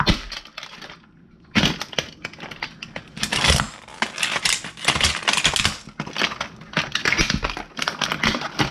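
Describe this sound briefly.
An old plastic radio being crushed under stomping La Sportiva hiking boots: rapid, repeated cracking and snapping of its plastic casing and internal parts, mixed with the thuds of the boot soles.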